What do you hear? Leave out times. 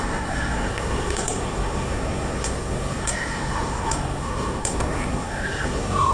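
Computer mouse clicking now and then, about a dozen short sharp clicks spread unevenly over steady background hiss.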